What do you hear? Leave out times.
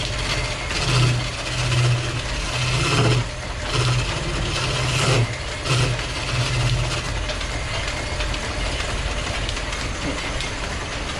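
Steady mechanical running noise from machinery.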